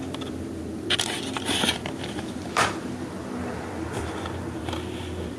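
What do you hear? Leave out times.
Handling noise from a handheld camera being moved and fumbled close up: scattered light clicks and rustles.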